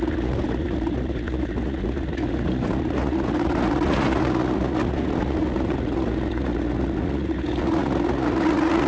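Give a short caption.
Honda NC700's parallel-twin engine running at a steady cruising speed, with rumble and rattle from the rough dirt track.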